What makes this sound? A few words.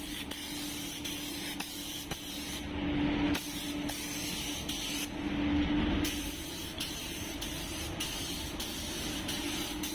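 spray gun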